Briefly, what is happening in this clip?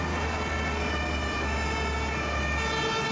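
Several fire engines' two-tone sirens sound at once, their alternating tones overlapping, as a column of fire trucks drives past.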